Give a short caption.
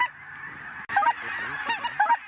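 Dense, continuous goose honking: many short calls overlapping in a steady chorus.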